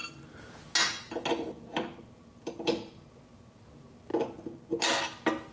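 An 11/16-inch wrench clinking against the metal hose fitting as it is set on and repositioned to tighten the fitting onto the nitrogen counterbalance's Schrader valve: a scattered run of sharp metallic clicks, the loudest about a second in.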